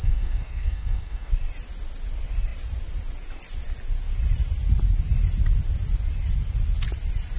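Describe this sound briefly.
Steady, high-pitched drone of insects from the creek-side vegetation, over a low rumble.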